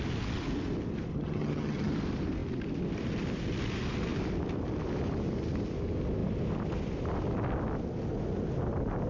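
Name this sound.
wind noise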